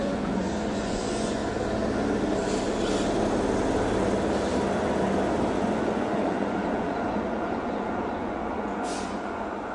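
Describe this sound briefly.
Keihan electric train running through the station, a loud, steady rush of wheels on rails.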